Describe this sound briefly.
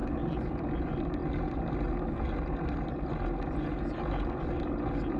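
Steady riding noise picked up by a bicycle-mounted GoPro: rumble from the tyres and the road, wind on the camera, and faint rattling clicks throughout.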